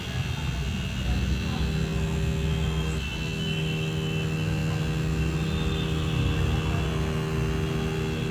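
Coil tattoo machine buzzing steadily as it lines a design into a practice skin pad.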